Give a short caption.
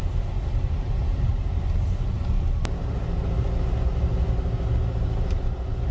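Car engine and tyre noise heard from inside the cabin while driving, a steady low rumble.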